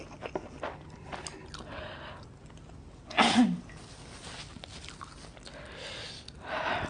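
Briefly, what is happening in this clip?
Close-miked eating sounds of a person slurping and chewing ghost pepper instant noodles eaten with chopsticks: many small wet clicks and smacks of the mouth.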